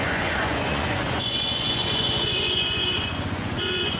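A motor vehicle engine running, a steady low rumble. A thin high tone joins it about one and a half seconds in and holds for nearly two seconds, coming back briefly near the end.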